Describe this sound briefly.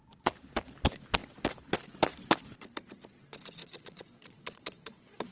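Wooden digging stick jabbing into hard, dry sandy soil.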